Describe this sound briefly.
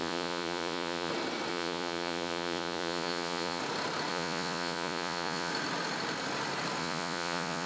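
Detroit Diesel Series 50 engine and Allison transmission of a 1998 Nova Bus RTS city bus, heard from inside while riding, running steadily under the hum of the air conditioning.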